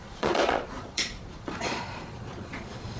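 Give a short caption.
A small hammer tapping on a dry-fitted maple chair leg to knock it loose from the seat joint.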